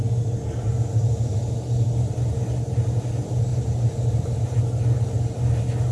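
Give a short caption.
Steady low motor hum that keeps an even level throughout.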